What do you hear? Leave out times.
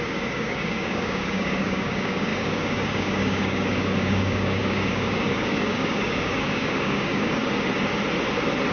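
Hino 260JD truck's diesel engine running under load as the truck crawls through deep mud, a steady drone that grows louder as it comes closer.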